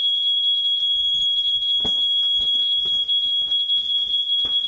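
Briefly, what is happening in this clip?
Smoke alarm sounding a loud, continuous high-pitched tone, set off by smoke from an overheated frying pan and a burnt schnitzel.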